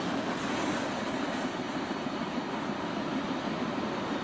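Freight train's tank cars rolling past on the rails, a steady rumble of steel wheels on track as the tail end of the train goes by. The upper hiss eases off about two seconds in as the last car clears and the train rolls away.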